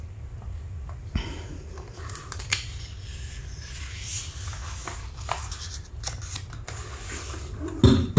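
Page of a paperback picture book being turned by hand, with soft paper rustles and light handling ticks, then two sharp knocks in quick succession near the end.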